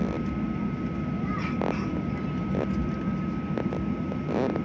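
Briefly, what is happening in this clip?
Jet airliner engines running steadily, heard from inside the passenger cabin: a low drone with a steady high-pitched whine over it.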